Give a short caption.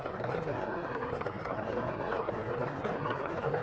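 Heavy rain heard from inside a building, a steady dense patter with no break.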